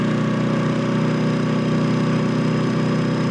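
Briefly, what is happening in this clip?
Champion 3400-watt inverter generator's small engine running steadily under load.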